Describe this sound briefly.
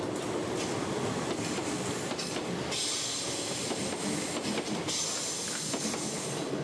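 Kintetsu 26000 series 'Sakura Liner' electric train pulling out of a station.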